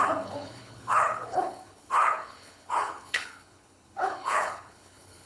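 A dog barking: a run of about seven short barks, some in quick pairs, stopping about four and a half seconds in.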